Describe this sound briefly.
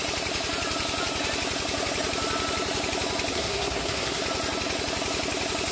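Sawmill band saw running steadily while a timber beam is fed through the blade and sawn lengthwise, a continuous machine drone with a fast, even pulse.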